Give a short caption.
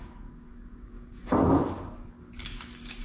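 Hammer striking a spark plug socket held on the valve spring retainers of a Ford 302 cylinder head: sharp metal blows that knock the valve keepers loose so the springs come off without a spring compressor.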